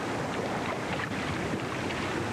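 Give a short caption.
Sea water washing and splashing: a steady rushing noise with fine crackles and small splashes through it.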